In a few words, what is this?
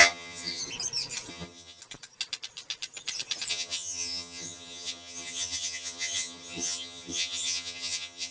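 frying oil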